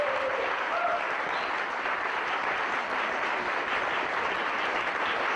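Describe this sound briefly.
Audience applauding, steady dense clapping that keeps on without a break.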